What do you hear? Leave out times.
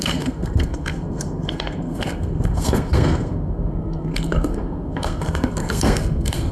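Irregular small clicks, scrapes and rubbing of a Spec vaporizer's plastic body and cap being handled while its removable cylindrical battery is pulled out and slid back in, with a few sharper clicks standing out.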